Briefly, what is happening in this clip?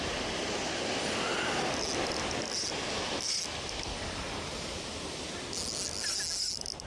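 Steady wash of ocean surf on the shore with wind noise.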